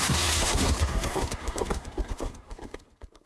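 Galloping horse hoofbeats, a rapid drumming of strikes over a low rumble, fading out over the last second or so.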